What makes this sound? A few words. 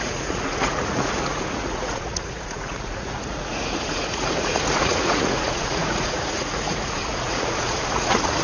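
ocean waves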